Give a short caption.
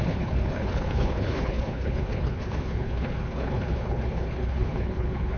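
Inside a moving 2005 Scania CN94UB Omnicity single-deck bus: steady diesel engine and drivetrain rumble, with a whine that slides up and down in pitch as the bus speeds up and slows, and occasional knocks and rattles from the body.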